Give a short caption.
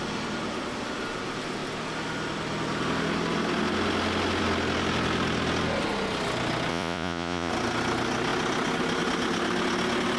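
Fendt 409 Vario tractor's four-cylinder diesel engine running as it pulls a sand-bedding spreader, growing louder as it draws near.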